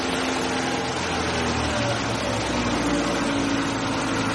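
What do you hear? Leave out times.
A car engine running steadily.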